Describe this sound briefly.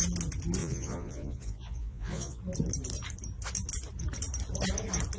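Soft rustling of a fleece blanket and many small scattered clicks as a puppy noses and tugs it, with faint dog sounds.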